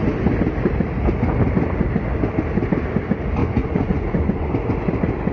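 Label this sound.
train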